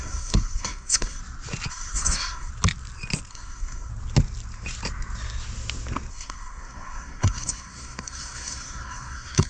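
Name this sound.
tool strikes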